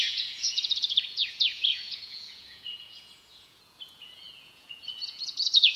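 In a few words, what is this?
bird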